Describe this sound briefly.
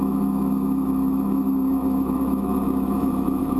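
A jet boat's 351 V8 inboard engine and jet pump running steadily at high speed, a constant engine drone with no change in pitch.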